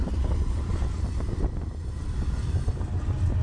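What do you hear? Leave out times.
CSX freight trains rolling past: the steady rumble and rattle of freight cars on the rails.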